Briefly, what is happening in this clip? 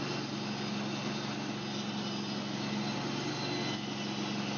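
Custom-built six-foot band saw mill running steadily as its blade cuts lengthwise through a fir log: a constant machine drone with high, steady whining tones on top.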